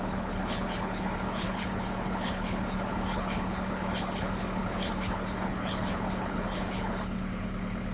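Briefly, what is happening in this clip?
Vintage crawler tractor's diesel engine idling steadily after years of standing.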